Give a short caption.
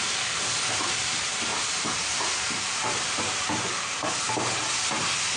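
A thick mango-pulp, sugar and grated-coconut mixture sizzles in a small pan while a spatula stirs it, scraping and knocking against the pan at irregular intervals.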